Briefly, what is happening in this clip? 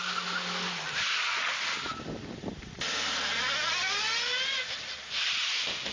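Opel Corsa B passing close with its engine running steadily.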